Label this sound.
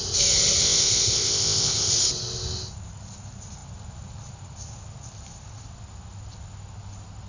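paint sprayer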